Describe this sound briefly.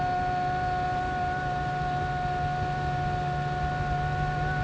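A small boat's motor runs with a steady hum, heard from aboard the moving boat.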